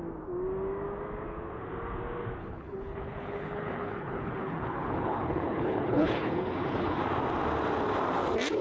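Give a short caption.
Hennessey Exorcist's supercharged 6.2-litre V8, with headers and a straight-pipe exhaust, at full throttle as the car passes close and pulls away. Its pitch climbs and drops with each gear shift.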